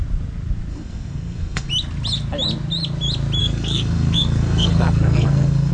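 A bird calling in rapid runs of sharp, repeated chirps, about five a second, with a pause of nearly two seconds between runs. Underneath is a low, steady hum that fades out near the end.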